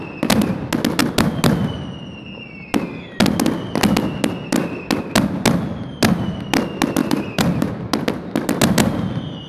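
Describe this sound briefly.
Aerial fireworks bursting overhead: rapid clusters of sharp bangs over a low rumble.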